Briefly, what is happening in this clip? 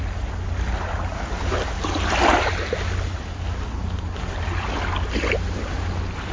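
Small sea waves breaking and washing up the shore in several separate surges.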